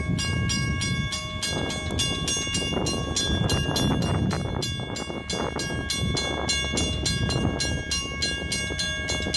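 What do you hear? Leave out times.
Railroad grade-crossing warning bell ringing with rapid, even strikes that hold a steady ringing tone, with the gates down.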